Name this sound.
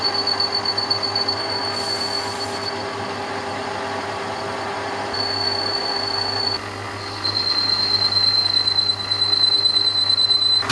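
lathe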